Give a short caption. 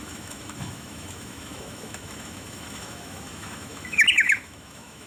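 Female yellow-vented bulbul calling.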